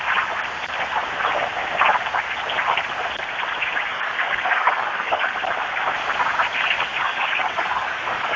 Calling the Glacier: Vernagtferner - call by uno to the glacier
calt to the glacier with my laptop. not sure if this is really live?